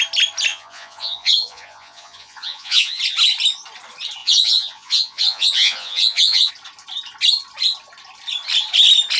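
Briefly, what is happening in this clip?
Javan myna chattering vigorously in rapid runs of short, scratchy notes, phrase after phrase with brief pauses between.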